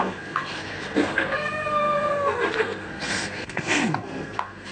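A cat caterwauling: one long drawn-out yowl, held on one pitch for about a second and falling at its end, with a shorter falling cry later and a few sharp knocks around them.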